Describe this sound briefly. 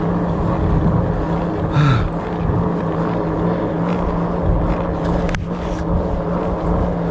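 Fat bike ridden along dirt singletrack: the wide knobby tires and drivetrain make a steady drone with the general rattle of the ride.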